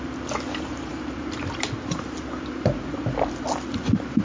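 Scattered small clicks and rustles of hand movement over a steady low hum, then two short, loud, low thuds in quick succession about four seconds in.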